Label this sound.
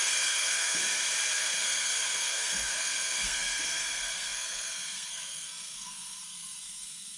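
compressed air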